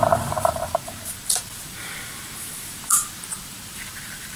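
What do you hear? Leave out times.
Small painted canvas being turned by hand on a wooden tabletop.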